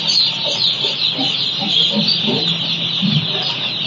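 A large flock of day-old broiler chicks peeping all at once, a dense, continuous high-pitched chorus of many overlapping cheeps.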